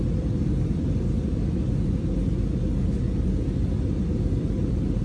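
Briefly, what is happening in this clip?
Steady low rumble of engine and airflow noise inside the cabin of an Airbus A320 airliner in flight.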